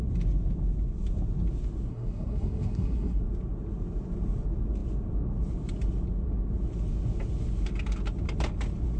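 Steady low rumble of a car in motion, road and engine noise heard from inside the cabin, with a few light clicks near the end.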